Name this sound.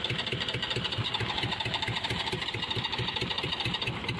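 tractor engine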